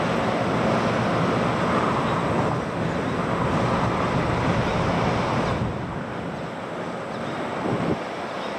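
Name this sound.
freight train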